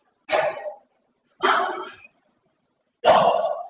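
A dog barking three times, loud and about a second apart.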